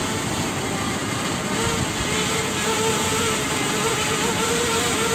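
DJI Mavic Mini quadcopter hovering a few metres away, its propellers giving a buzzing whine whose pitch wavers, clearer from about one and a half seconds in, over a steady rushing noise.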